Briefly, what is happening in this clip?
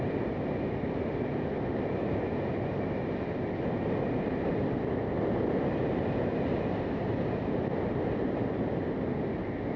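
Motorcycle under way at a steady speed: a dense, steady rush of wind and road noise, with no revving or gear changes.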